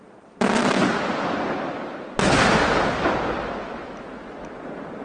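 Aerial firework shells bursting: a quick cluster of bangs about half a second in, then one sharp bang about two seconds in, each dying away slowly.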